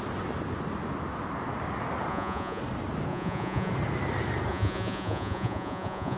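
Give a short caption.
Freight ballast train rolling past: a steady rumble of loaded hopper cars on the rails.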